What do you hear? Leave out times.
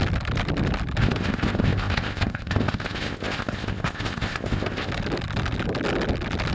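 Car driving across rough, ploughed field ground: steady rumble of tyres and engine with wind buffeting the microphone and frequent knocks and rattles from the bumps.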